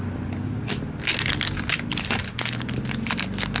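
Thin clear plastic packaging crinkling as it is handled, a dense run of sharp crackles starting about a second in.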